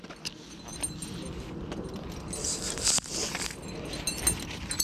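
Close rubbing and rustling as the camera presses against a pony's neck and bridle, with a few light clicks and jingles from the bridle's metal buckles and bit rings.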